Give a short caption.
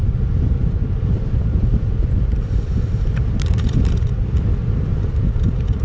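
Steady low rumble of wind buffeting a bike-mounted action camera's microphone, mixed with road buzz carried through the bicycle frame while riding into a headwind.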